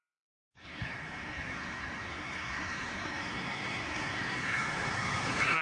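Highway traffic noise starting suddenly about a second in: a passing car's tyre and engine noise, growing slowly louder.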